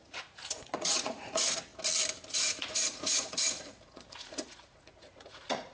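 Hand socket ratchet on an extension clicking in quick strokes as the car's door latch bolts are backed out: a long run of clicks, a pause, then a shorter run near the end.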